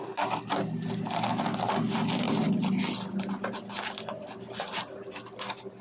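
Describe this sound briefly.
Cardboard shipping box being opened by hand: packing tape slit with a knife.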